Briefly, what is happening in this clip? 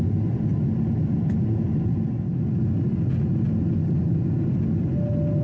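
Steady low cabin noise of a Boeing 747 in flight: its jet engines and the rushing air heard from inside the cabin at a window seat.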